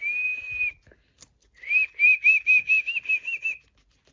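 Guinea pig wheeking, the whistling call guinea pigs make when they want food. A few short high whistles, one longer held whistle about half a second in, then a quick run of about ten short whistles between about one and a half and three and a half seconds in.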